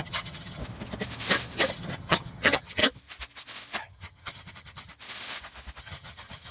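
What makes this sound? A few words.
workbench handling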